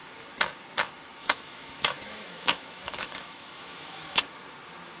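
A blade cutting a thermal pad along a steel ruler: a run of short sharp clicks and scrapes, roughly two a second and uneven, stopping about a second before the end.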